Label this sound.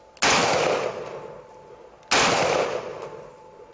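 rifle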